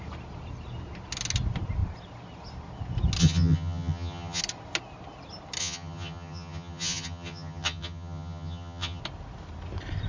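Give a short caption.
Socket ratchet clicking in short, irregular strokes as it turns bolts in on the water pump of a Chrysler 3.5L V6, with a few dull thumps of the tool and hand against the engine.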